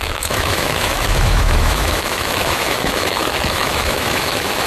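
Steady rain falling, an even hiss with a few faint ticks of drops. A low rumble swells and fades about a second in.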